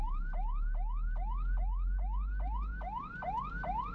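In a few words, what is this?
siren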